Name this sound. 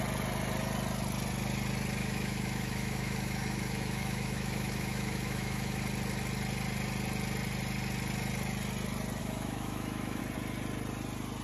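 generator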